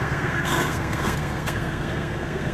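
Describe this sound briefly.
Portable 12 V car heater fan blowing steadily at the windscreen over the hum of the car's idling engine, with a faint steady high whine.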